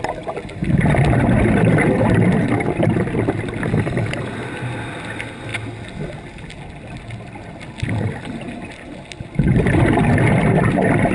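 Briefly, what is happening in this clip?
Scuba divers breathing through their regulators underwater.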